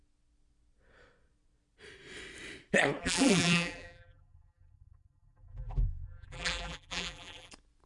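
A person sneezes hard about two and a half seconds in, after a short breathy intake. The burst comes in two quick parts, the second falling in pitch. A few softer breathy sounds follow in the second half.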